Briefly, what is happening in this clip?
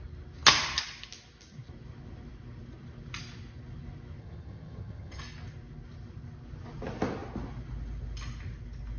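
Scattered sharp clicks and snaps from handling a caulking gun loaded with an adhesive tube.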